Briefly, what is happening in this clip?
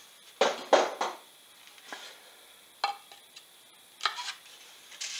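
Carbon fiber ferrule being handled on the turned end of a cedar paddle core, giving a handful of short scrapes and knocks.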